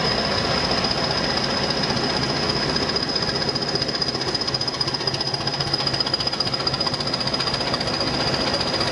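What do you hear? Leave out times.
Diesel-hauled train passing close and pulling away, a Class 20 and the shunter D0226 working on the rear. A loud, steady clatter of locomotive engines and wheels on the rails carries a high steady whistle.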